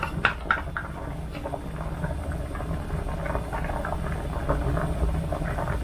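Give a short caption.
Chicken noodle soup bubbling at a boil in a pot.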